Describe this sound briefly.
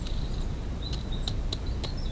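A wood pigeon pecking seed from a feeder dish makes scattered sharp clicks over a steady low rumble. Faint, brief bird chirps sound now and then in the background.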